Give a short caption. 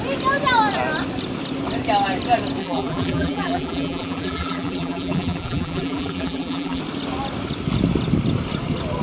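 Two water buffalo hauling a wooden plough through a flooded paddy: mud and water sloshing and splashing around their legs and the plough.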